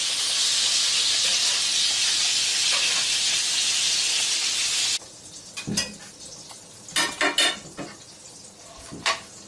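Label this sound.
frying pan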